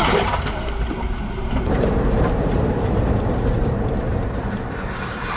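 A loud vehicle collision impact with clattering debris in the first half-second, dying away. Then steady road and engine noise from a car driving.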